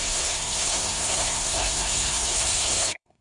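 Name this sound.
dog licking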